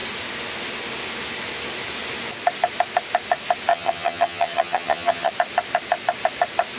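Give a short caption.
Cleaver chopping fresh greens on a thick wooden log-slice board.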